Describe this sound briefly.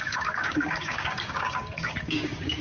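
Water splashing and trickling in a steel bowl as a bunch of blanched pumpkin leaves is lifted out and the water runs off them back into the bowl.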